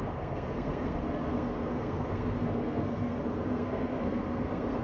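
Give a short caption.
Class 471 electric multiple unit on the move.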